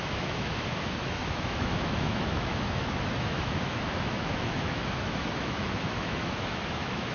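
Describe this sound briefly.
Ocean surf breaking and washing up a sandy beach: a steady rush of noise that swells and eases gently.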